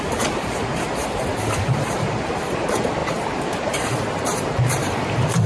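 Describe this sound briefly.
Small handling noises.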